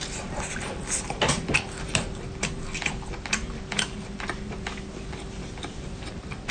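A person chewing lobster meat close to the microphone: irregular soft, wet mouth clicks and smacks, with a faint steady hum underneath.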